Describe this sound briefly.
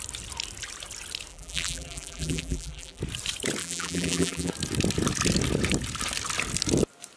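A few sharp clicks as a glass teapot and its lid are handled.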